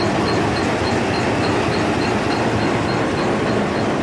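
Diesel-hauled passenger train rolling slowly past, a steady rumble of locomotive and coach wheels on the rails. A faint high tick repeats three to four times a second.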